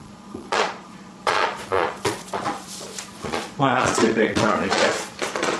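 A sharp knock about half a second in, followed by several lighter knocks and rustles and indistinct voices, over a steady low hum.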